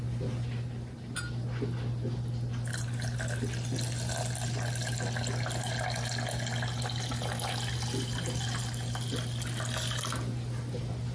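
Pickling liquid poured in a thin stream from a glass measuring cup into a stainless-steel saucepan, starting about two and a half seconds in and stopping near the end, over a steady low hum.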